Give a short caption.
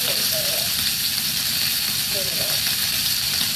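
Sirloin steak sizzling as it fries in a small metal camping pot, a steady hiss with light clicks of plastic tongs as the meat is moved.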